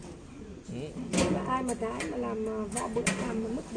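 Mostly a person's voice, starting about half a second in, with a few sharp clicks or knocks during the second half and a low steady hum underneath.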